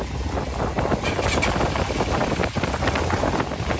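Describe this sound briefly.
Heavy wind buffeting the microphone over the running engines of off-road vehicles, among them a sport quad ATV rolling past. The noise is loud and constant, with gusty bursts throughout.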